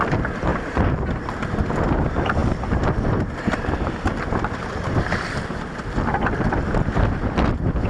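Wind buffeting the microphone on a sailing yacht's deck, with scattered light knocks and clicks from the rigging and lines being handled at the mast and winches.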